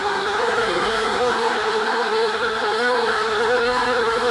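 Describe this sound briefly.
Mini FPV racing quadcopter's brushless motors and propellers whining steadily as heard from its onboard camera.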